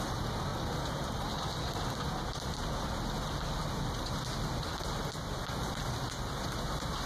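A house fire burning: a steady rushing noise with sharp crackles and pops of burning wood, most of them in the second half.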